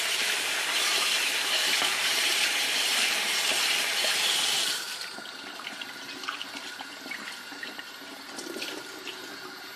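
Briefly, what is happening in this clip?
Kitchen tap water splashing into a sink.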